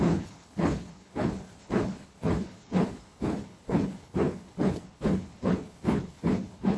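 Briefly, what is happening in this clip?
Steam locomotive pulling away from a station.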